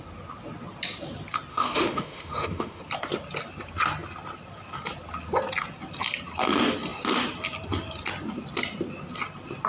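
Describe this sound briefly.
Mukbang eating sounds: a person chewing and biting a meal of rice and grilled chicken.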